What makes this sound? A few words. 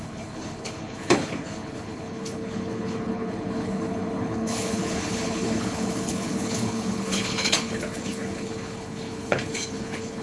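gas burner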